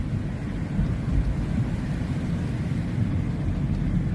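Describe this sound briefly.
Heavy rain on a moving car, heard from inside the cabin: a steady, dense rain noise mixed with the low rumble of tyres on a flooded road.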